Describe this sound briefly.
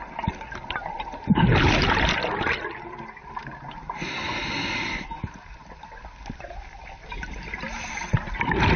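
Underwater diver's breathing.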